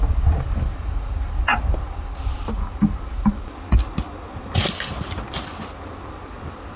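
Light handling noises from a plastic bucket being grabbed and moved: scattered small clicks, a dull knock about three and a half seconds in and a short rattling clatter just after.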